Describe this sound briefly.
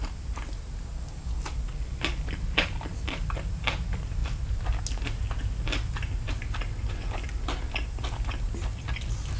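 Close-miked chewing and mouth sounds of a person eating cooked vegetables and chicken, with irregular small clicks as a wooden fork picks at a plate, over a steady low hum.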